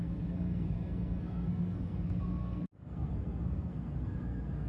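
Steady low background hum with a faint even hiss and a few faint short tones; it breaks off for an instant about three seconds in.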